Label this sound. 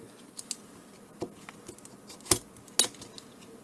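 blade on plastic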